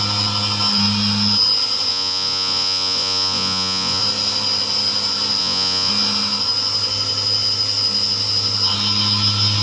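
SkyfireCNC SVM1-VMC CNC mill cutting an aluminium block under flood coolant. A steady high-pitched spindle whine runs over the cutting noise, with a low hum that comes and goes as the cut moves.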